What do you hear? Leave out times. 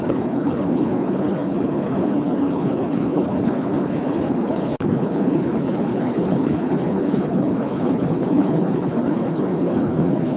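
Steady low road rumble inside a moving car's cabin: tyres running on a snow-dusted highway, with the car's engine.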